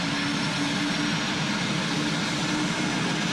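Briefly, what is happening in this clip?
Airbus Helicopters H145 D3's twin Safran Arriel 2E turboshaft engines starting up: a steady turbine rush with a high whine that slowly rises in pitch and grows louder.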